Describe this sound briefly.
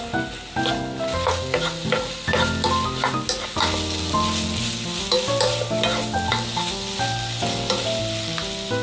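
Beef, shiitake and wood ear mushrooms sizzling in a nonstick frying pan while a spatula stirs them, with many sharp clicks and scrapes of the spatula against the pan.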